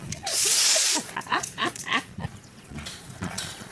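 Aerosol can of silly string spraying in one loud hiss lasting under a second, about half a second in, followed by a few short high squeals.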